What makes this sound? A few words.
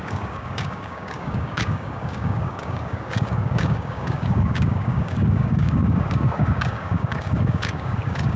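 footsteps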